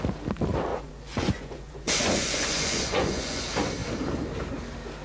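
A sudden burst of compressed air hissing from a Keikyu old 1000-series electric train's pneumatic system about one and a half seconds in, fading away over the following seconds, with a few short knocks around it.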